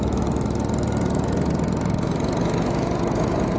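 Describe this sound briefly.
Honda scooter riding along a busy city street, its small engine running steadily under a constant rush of road noise and the surrounding motorbike and car traffic.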